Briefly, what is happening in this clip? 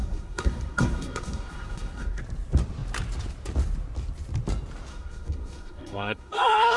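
Badminton rally.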